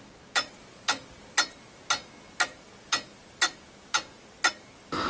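Wall clock ticking, about two ticks a second. The ticking stops about four and a half seconds in and gives way to a faint room hiss.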